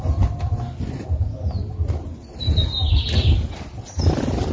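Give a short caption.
Birds at a seed feeder: doves' wings flapping as they land and take off, with short high chirps from small birds a few times.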